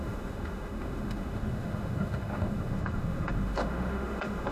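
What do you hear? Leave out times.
Car interior noise picked up by a dashcam: a steady engine and road hum.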